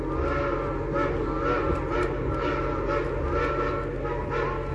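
Shay geared steam locomotive working, its exhaust chuffing about twice a second, with a high steady tone that comes and goes over the beat.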